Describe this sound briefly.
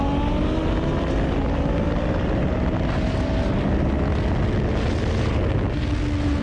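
Kawasaki Ninja's parallel-twin engine under way at speed, heard from the rider's seat.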